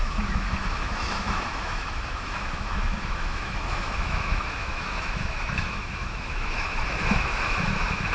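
Shallow sea water sloshing and lapping around a waterproof action camera held at the waterline, heard as a steady low rumble and hiss.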